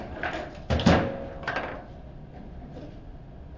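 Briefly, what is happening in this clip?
Table-football game in play.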